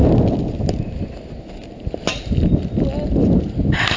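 Wind buffeting the camera microphone as a low rumble, loudest in the first second and then easing off, with a single sharp click a little past the middle.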